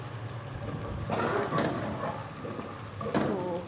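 Food frying in oil in a steel pot on a gas stove, stirred with a wooden spoon. A couple of short, louder scraping strokes come about one and a half seconds in and again after three seconds.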